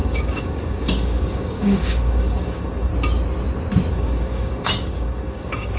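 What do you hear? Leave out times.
Metal tongs clinking against stainless steel frying pans as seared steak pieces are lifted out. There are a few scattered clicks.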